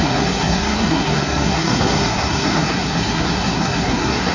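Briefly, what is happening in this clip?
LiuGong B160C crawler bulldozer's diesel engine running under load as it pushes earth.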